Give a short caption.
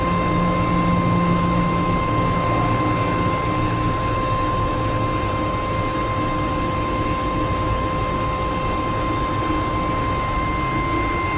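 Steady mechanical hum and hiss with a constant high-pitched whine.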